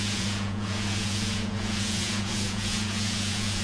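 Cloth duster wiped back and forth across a chalkboard, erasing chalk writing: a run of repeated rubbing strokes.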